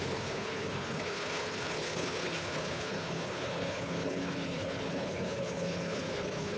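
Chevy big-block V8 of a lifted mud truck running hard at high revs as its giant tyres churn through a mud bog, the engine note wavering a little in pitch.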